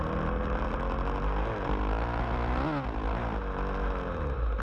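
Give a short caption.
Small off-road vehicle engine running while driving.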